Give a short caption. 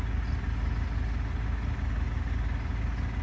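Steady low engine rumble, like a motor idling.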